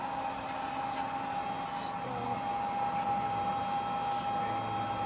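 Accurpress hydraulic press brake's pump running: a steady mechanical hum with a constant high whine.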